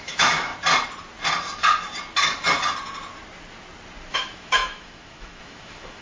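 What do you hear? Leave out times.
Double-stack container train cars clanking as they roll past.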